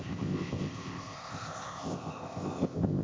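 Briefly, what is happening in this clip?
Moki 250 cc five-cylinder radial engine on a giant-scale RC Grumman F6F Hellcat, turning a 32-inch three-blade propeller and running hard through the takeoff roll and lift-off.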